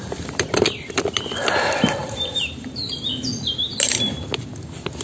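Scraping, rustling and sharp knocks of gloved hands and a hand tool digging through soil and leaf litter, the loudest knock a little after three and a half seconds in. A bird chirps a few short high notes in the background around two and a half to three and a half seconds in.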